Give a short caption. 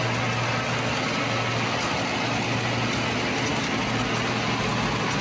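OO gauge model train running round the layout: a steady mechanical hum with a few faint clicks.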